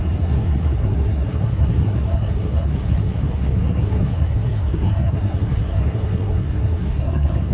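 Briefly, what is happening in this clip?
Steady low rumble of a semi-truck's engine and tyres at highway speed, heard from inside the cab.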